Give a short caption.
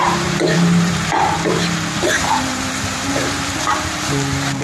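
Rice sizzling in hot oil in a frying pan while a metal spoon stirs it, with frequent sharp scrapes and knocks of the spoon against the pan.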